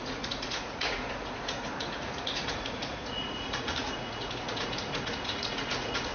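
Handling noise from a sneaker being held and turned close to the microphone: scattered light clicks and taps, one sharper click about half a second in, and a brief rustle near the end.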